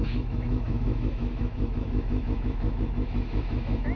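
Suzuki GSX-R750 sportbike's inline-four engine idling steadily.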